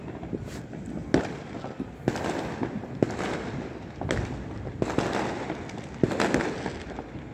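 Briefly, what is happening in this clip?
Many distant fireworks going off at once.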